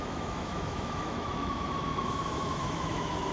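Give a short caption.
LA Metro Rail subway train arriving at an underground platform and braking to a stop.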